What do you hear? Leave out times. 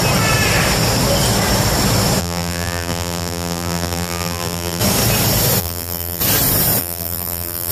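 Outdoor tree-canopy ambience.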